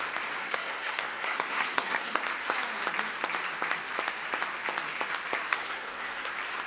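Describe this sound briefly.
Audience applauding in a standing ovation.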